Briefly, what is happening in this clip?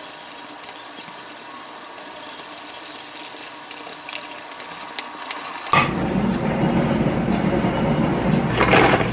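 A kitchen knife chopping walnuts on a wooden cutting board.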